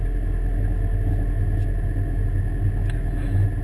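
A car engine idling steadily, heard from inside the cabin as a low, even hum.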